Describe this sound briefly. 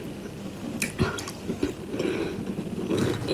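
A person chewing a mouthful of crunchy Post Sour Patch Kids cereal close to the microphone.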